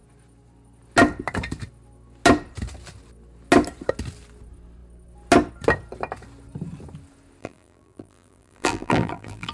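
Firewood being chopped: six sharp wooden cracks, each with a splintering rattle and smaller knocks after it, spaced one to three seconds apart, with the last two close together near the end.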